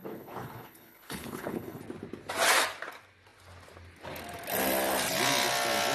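Scattered knocks and clatter of building work, with one louder short noise about two and a half seconds in. About four and a half seconds in, a handheld electric power tool starts and runs steadily with a pitched motor sound.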